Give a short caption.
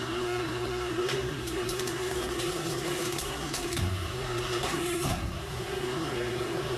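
Hydraulic power unit of an MW 808II motor-recycling press running with a steady hum.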